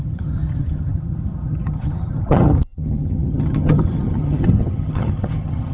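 A vacuum cleaner being loaded into the back of a van: a loud thump about two and a half seconds in, then a few lighter knocks, over a steady low rumble.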